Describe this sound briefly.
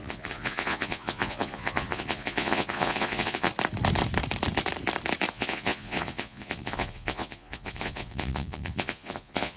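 Consumer ground fireworks crackling and popping rapidly, with a quieter spell early on.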